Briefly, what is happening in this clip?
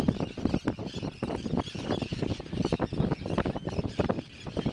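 A large flock of terns and gulls calling without pause over a bait ball, a dense chorus of shrill, squealing cries. Splashing water sounds beneath it as brown pelicans plunge among them.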